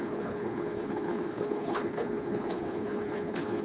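Steady room tone: a constant low hum with a faint held tone, and a few faint light ticks about halfway through.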